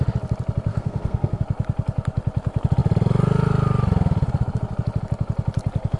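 A Honda Grom's single-cylinder 125cc four-stroke engine running at low revs with an even, rapid beat. It picks up a little about two and a half seconds in.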